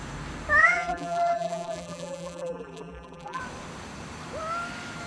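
Cats yowling at each other in a standoff over food: a long, drawn-out yowl that starts loud about half a second in and slides down in pitch, a short rising cry, then a second long yowl falling in pitch.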